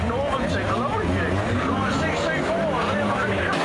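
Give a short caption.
Several banger race cars' engines revving and running hard around a dirt oval, pitch rising and falling as they accelerate and slide, with tyres skidding on the shale, under indistinct voices.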